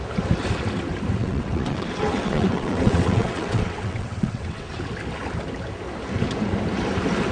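Wind buffeting the microphone in uneven gusts over the wash of water and waves around a sailboat's hull.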